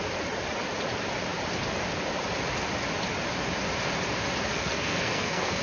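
Heavy rain pouring down in a dense, steady hiss.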